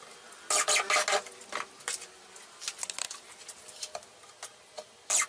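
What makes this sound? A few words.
electric drill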